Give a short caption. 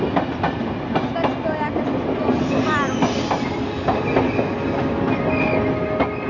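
Electric-hauled passenger train rolling past at low speed: a steady rumble.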